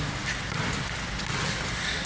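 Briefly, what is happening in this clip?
A basketball being dribbled on a concrete court.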